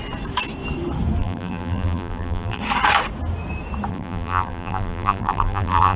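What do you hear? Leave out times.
Small steel plate offcuts being handled and fitted together by gloved hands on a workbench.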